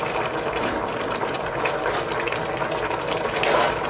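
Pot of catfish pepper soup boiling, a steady bubbling with many small pops, which cuts off suddenly near the end.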